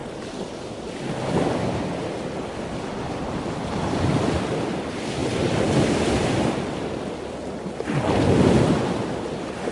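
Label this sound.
waves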